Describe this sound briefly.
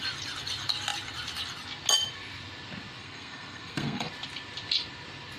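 Metal spoon clinking against a ceramic bowl while beating eggs.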